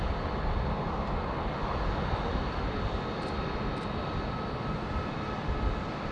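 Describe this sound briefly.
Airbus A320-200 jet engines running steadily at low power as the airliner rolls out and taxis off the runway after landing, with a faint whine over a low rumble.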